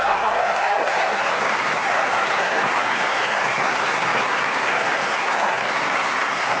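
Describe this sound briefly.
A large audience applauding steadily.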